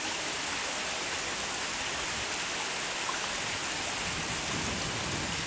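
Steady rushing of water, an even hiss with no rhythm. Low rumbling surges come in over the last second or so.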